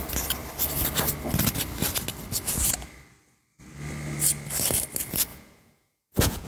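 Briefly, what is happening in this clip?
Handling noise of a clip-on microphone being fitted.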